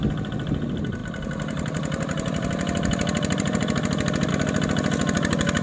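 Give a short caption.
Single-cylinder diesel engine of a two-wheel walking tractor (Kubota ZT-series type) running steadily under load with a fast, even chugging beat as it hauls a loaded rice trailer through deep water and mud.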